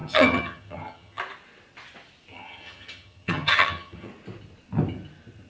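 Plastic brewing bucket and glass jug being moved about on a wooden bench: a series of clunks and knocks, the loudest at the start and about three seconds in, as the bucket is lifted up onto another bucket.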